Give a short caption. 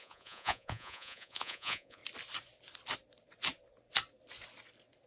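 Glossy slime being stretched, pressed and folded by hand: sticky crackling and popping in clustered bursts with short lulls, and a few louder pops.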